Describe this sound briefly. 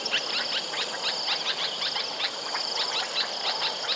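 Insect chorus trilling steadily in a fast pulsing rhythm.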